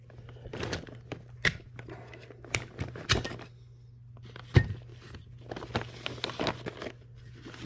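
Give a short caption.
Hands working on a removed blower motor and its mounting band on a plastic drop sheet: rustling plastic, metal clinks, knocks and scrapes.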